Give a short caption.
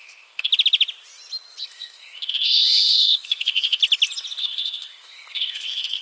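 European greenfinch singing.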